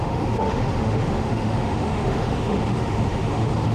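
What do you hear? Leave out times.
Siemens C651 metro train heard from inside the car as it pulls away.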